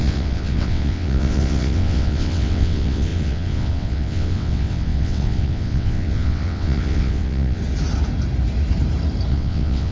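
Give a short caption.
Freight train boxcars rolling past: a steady low rumble of steel wheels on rail, with occasional clacks.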